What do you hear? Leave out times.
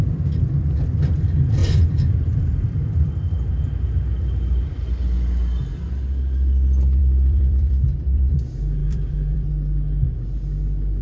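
A car driving, heard from inside.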